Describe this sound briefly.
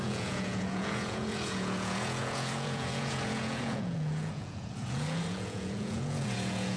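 Lifted Chevy mud trucks on oversized tractor tires driving through a mud bog, their engines running loud and revving, the pitch dipping and climbing again several times as the throttle changes.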